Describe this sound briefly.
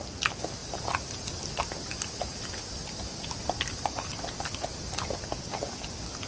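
A dog chewing and mouthing soft food (tofu cubes, potato and egg yolk) off a wooden board, with irregular small clicks and smacks of teeth and tongue throughout.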